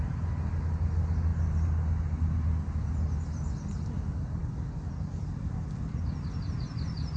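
Log fire burning with a steady low rumble. Short series of quick high chirps from a small bird come about three seconds in and again near the end.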